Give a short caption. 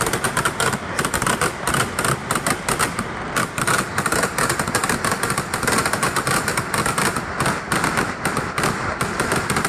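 Kerala vedikettu fireworks going off in a dense, continuous barrage, countless rapid bangs and crackles running together into one loud din.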